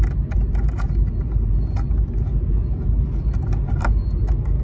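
Light metallic clicks and clinks of a multitool's screwdriver turning a screw by hand into the stainless steel cover of a solar vent fan, one sharper click about four seconds in, over a steady low rumble.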